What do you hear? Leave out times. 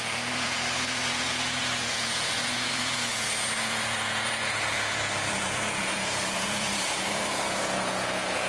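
John Deere pro stock pulling tractor's turbocharged diesel engine under full throttle, hauling a weight-transfer sled.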